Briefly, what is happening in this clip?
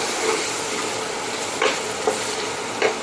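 Sliced onions and spices sizzling steadily in hot oil in a wok while being stirred with a spatula, which knocks sharply against the pan several times.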